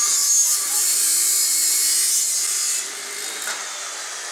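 Abrasive chop saw grinding through galvanized steel conduit, a loud harsh hiss. About three seconds in the cut finishes and the saw runs on more quietly.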